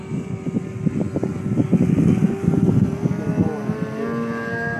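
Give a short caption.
Electric motor and propeller of a radio-controlled model airplane whining steadily in flight.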